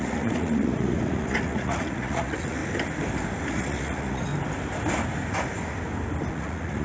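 Articulated city tram running past on street track: a steady running noise with a low hum and a few faint clicks.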